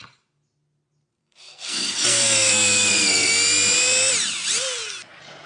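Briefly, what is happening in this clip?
Electric power tools in a series of short runs, each spinning up and winding down in pitch.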